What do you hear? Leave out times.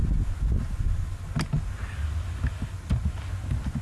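Computer mouse clicks and keystrokes, short sharp clicks scattered through.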